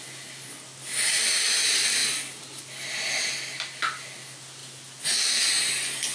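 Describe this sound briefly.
A man breathing heavily.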